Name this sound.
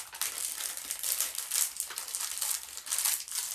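plastic bag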